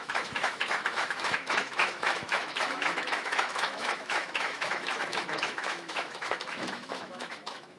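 Audience applauding, a dense patter of many hands clapping that thins out and fades away about seven and a half seconds in.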